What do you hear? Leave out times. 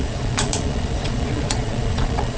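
Scattered clicks of a computer keyboard and mouse, a dozen or so, some single and some in quick clusters of two or three, over a steady low hum.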